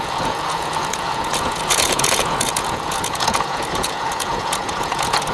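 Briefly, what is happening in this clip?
Road bikes rolling in a group on asphalt, heard from a bike-mounted camera: a steady rush of wind and tyre noise with a faint steady hum, broken by a few short knocks or rattles.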